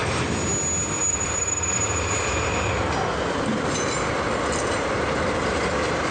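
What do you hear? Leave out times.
A pair of DD51 diesel-hydraulic locomotives running while shunting tank wagons at low speed, with short high-pitched wheel squeals coming and going from the wheels on the yard's curves and points.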